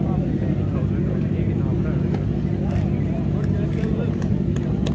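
Steady low hum from an unseen machine under the faint chatter of people. A few sharp claps or clicks stand out in the second half.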